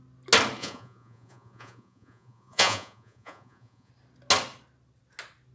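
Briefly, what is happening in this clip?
Small metal parts of a vintage brass tap being picked off a stainless steel bench and dropped one at a time into a tin can of soaking liquid.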